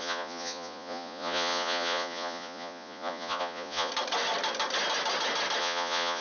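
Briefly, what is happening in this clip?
Excavator-mounted hydraulic breaker hammering rapidly into a rock face, breaking stone.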